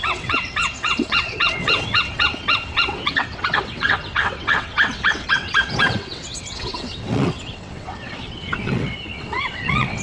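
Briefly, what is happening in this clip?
White-tailed eagle calling.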